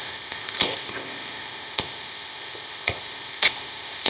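About eight sharp, separate clicks at uneven spacing, made while working a computer's drawing and scrolling controls.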